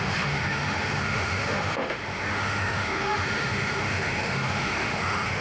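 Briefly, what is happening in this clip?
Cordless electric hair clipper running with a steady buzz as it cuts short hair close to the scalp on the side of the head.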